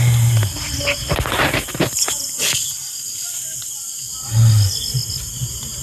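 Crickets and other night insects chirping steadily, with a few scattered knocks and rustles between about one and two and a half seconds in, and two short low hums.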